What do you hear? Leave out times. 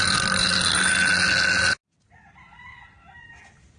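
Vintage homemade bench grinder grinding the rusty hatchet blade.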